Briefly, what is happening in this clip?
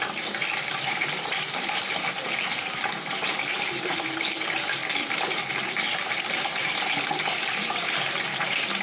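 Butterflied milkfish (dinaing na bangus) sizzling in hot oil in a non-stick frying pan: a steady spitting, crackling hiss that grows a little louder.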